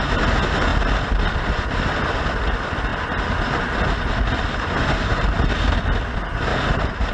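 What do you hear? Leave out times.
Wind noise buffeting the microphone of a moving motorcycle, with the engine and road noise beneath it, steady throughout.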